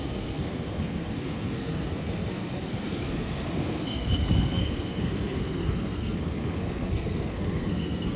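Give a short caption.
Steady rushing of water pouring down a rock face, with a low rumble underneath.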